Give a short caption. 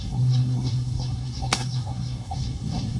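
Outdoor ambience.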